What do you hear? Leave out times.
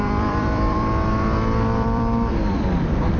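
H2B-swapped Honda Civic's naturally aspirated Honda H-series four-cylinder engine, heard from inside the cabin, accelerating hard through the gears.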